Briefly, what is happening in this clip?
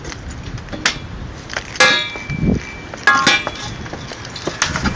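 Pallet boards being pried apart with a slotted steel bar: a series of separate sharp wood cracks and knocks, some with a short creak or squeal as the nailed boards give, and metal clinks from the bar.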